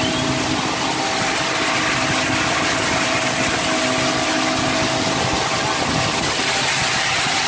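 A fishing vessel's engine and deck machinery running with a steady hum, a couple of held tones over a rushing noise.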